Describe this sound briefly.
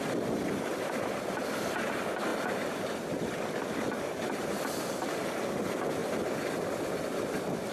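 Dog sled runners sliding over packed snow behind a team of huskies: a steady rumbling scrape with the sled rattling, broken by a few brief sharper hisses.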